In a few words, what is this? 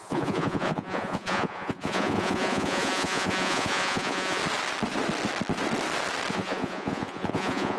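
fireworks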